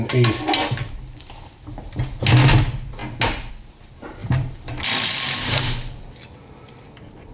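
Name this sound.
impact wrench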